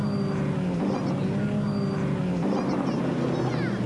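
Off-road race vehicle's engine running steadily at low revs, its pitch wavering slightly.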